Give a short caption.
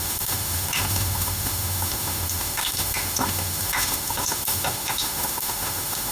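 A moong dal vada frying in hot oil in a pot: a faint steady sizzle with scattered sharp crackles and pops throughout.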